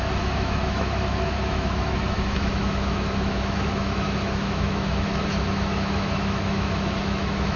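Steady low hum of a machine running at constant speed.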